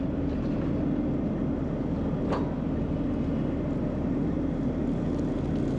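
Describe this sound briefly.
Diesel engine of a Takeuchi TB2150 excavator running steadily while loading dump trucks, with a few short clicks and knocks scattered through.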